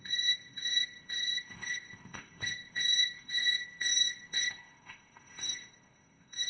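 VENLAB VM-600A multimeter's non-contact voltage detector beeping at about two beeps a second as it senses live mains voltage in a power cord. The beeps stop for a moment after about five seconds and start again near the end, with a few handling clicks in between.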